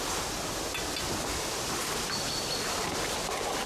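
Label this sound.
handling noise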